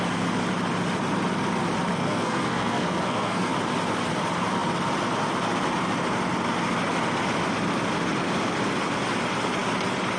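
Heavy truck engine running as the truck drives up out of the surf on a tow cable. A steady rush of surf and wind lies over it.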